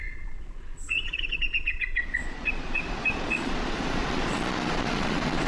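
Bald eagle chittering: two quick series of short, high piping notes. About two seconds in they give way abruptly to the steady rushing of ocean surf breaking on rocky shore, with a few last faint chirps.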